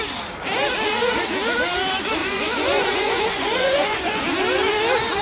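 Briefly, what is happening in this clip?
Several 1/8-scale nitro RC buggies racing together, their small two-stroke glow engines revving up and down as they accelerate and brake around the track. The overlapping engine whines keep rising and falling in pitch.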